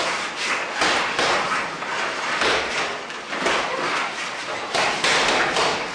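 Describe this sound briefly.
Punches and kicks landing on a hanging heavy punching bag: a string of irregular thuds, sometimes several in quick succession.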